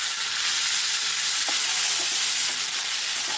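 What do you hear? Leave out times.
Freshly chopped tomatoes sizzling hard in hot oil in a kadhai, giving off steam as their juice hits the oil. A steady loud hiss, with a few faint taps of a wooden spatula stirring them.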